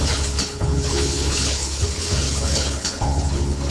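Velveted chicken pieces (egg white and cornstarch marinade) sizzling in plenty of hot oil in a wok, being oil-blanched only until they turn white. A metal ladle and spatula stir and toss them, and their scrapes and clicks on the wok break through the hiss several times.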